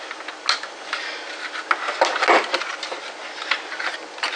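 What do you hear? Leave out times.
Scattered light clicks, taps and rattles of plastic housing parts, wires and small components being handled as a cordless hammer drill is reassembled, with a few sharper knocks now and then.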